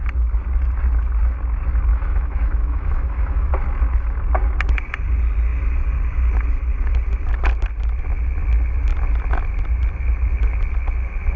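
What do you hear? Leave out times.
Mountain bike ridden over rough ground: a steady, muffled low rumble with frequent sharp clicks and rattles.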